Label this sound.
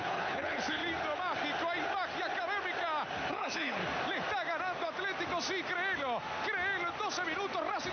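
commentator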